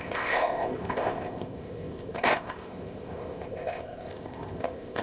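Cookware and utensils handled while boiled homemade sausages are taken out of the pot. A single sharp knock comes about two and a half seconds in, and a couple of soft taps near the end.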